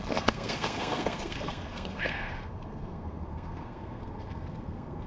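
Water splashing as a hooked snook thrashes at the surface beside the boat next to a landing net, busiest in the first two seconds, then settling to a quieter wash of water.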